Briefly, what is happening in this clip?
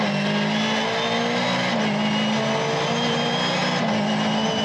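Mercedes 190E 2.3-16's four-cylinder 16-valve engine running hard, heard from inside the rally car's cabin.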